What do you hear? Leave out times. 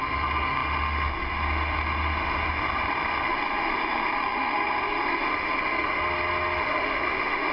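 Motorcycle engine running at cruising speed, its pitch drifting slowly up and down as the speed changes, over a low rush of wind and road noise.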